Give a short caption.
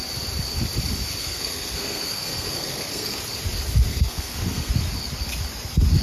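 Insects chirring steadily in a high, even band.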